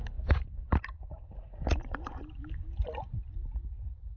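Pool water heard underwater through a submerged GoPro: a low muffled rumble with gurgling and many scattered sharp clicks and knocks.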